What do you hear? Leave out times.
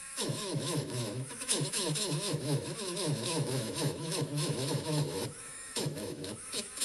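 Handheld electric engraving pen buzzing against the steel of a machete blade as it engraves lettering, its pitch wavering as the pressure on the tip changes.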